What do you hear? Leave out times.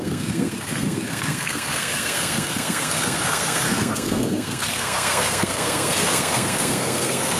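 Wind gusting on the microphone over vehicle noise.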